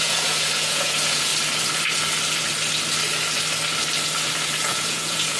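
Sliced onions frying in hot mustard oil in a pressure cooker pot: a faint, steady sizzle with a few small crackles.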